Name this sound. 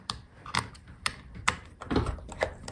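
screwdriver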